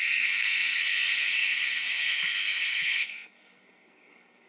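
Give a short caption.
Vape atomizer drawn on through its airflow holes.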